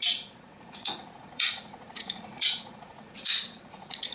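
Zero Tolerance 0560 titanium frame-lock folding knife flipped open and closed over and over: a sharp metallic snap each time the blade swings out and locks or clicks shut, about five loud snaps with a few lighter clicks between.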